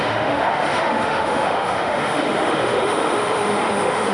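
Italian Air Force search-and-rescue helicopter flying past low overhead, its rotor and turbine engines making a steady, unbroken noise.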